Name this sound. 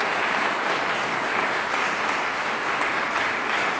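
applause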